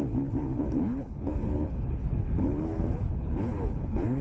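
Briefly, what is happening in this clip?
Motocross bike engine, heard from on board, revving up and easing off again and again as the rider works the throttle through the gears. The engine pitch climbs and drops several times.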